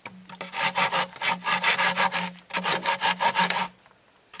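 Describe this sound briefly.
Bamboo being sawn, in several bouts of rapid back-and-forth strokes with short pauses between.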